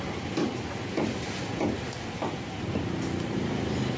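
Heavy meat cleaver chopping mutton on a wooden butcher's block: about six even blows, a little over half a second apart, which stop about three seconds in. A steady background noise runs underneath.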